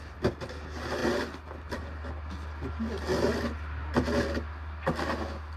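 Snow shovel blade scraping across packed snow in about five short pushes, with a few sharp knocks in between.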